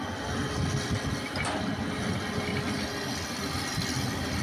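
Diesel engine of a Hitachi hydraulic excavator running steadily as it works the boom and bucket, digging soil, with a single sharp knock about one and a half seconds in.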